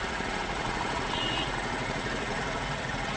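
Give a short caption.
A Hero Passion Pro BS6's single-cylinder fuel-injected engine idling steadily while its idle speed is set by turning the throttle body's RPM screw with an Allen key.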